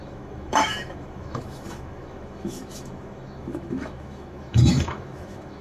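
Stainless steel kitchenware clinking: a sharp knock with a short ring about half a second in, a few faint taps, and a louder clang near the end, as a steel plate and bowl are handled on a stone counter.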